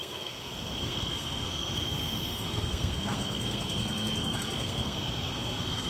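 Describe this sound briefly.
Night insects chirring in a steady high drone.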